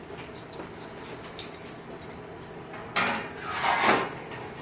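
Heavy flat metal lid dragged across the rim of a clay tandoor to uncover the naan: a sudden scrape about three seconds in, then a second, longer scrape a second later, with a few light clicks before.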